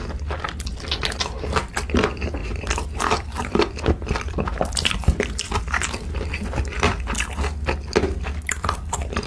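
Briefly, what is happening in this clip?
Crunching bites and chewing of crispy fried chicken, an irregular run of crackles, over a low steady hum.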